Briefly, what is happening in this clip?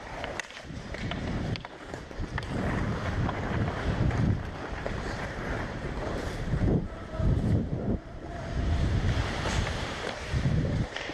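Ice hockey skate blades scraping and carving on the ice, close up as from a helmet-mounted camera, with scattered sharp clacks of sticks and puck.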